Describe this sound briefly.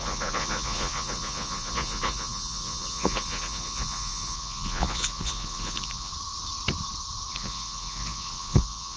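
A shepherd-mix dog panting as it tugs on a rubber bone toy, with scattered clicks and knocks. A steady high-pitched hum runs underneath.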